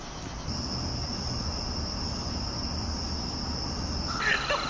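Evening insect chorus of crickets trilling in one steady, high-pitched tone. A little over four seconds in it changes abruptly to a different chorus with a pulsing trill.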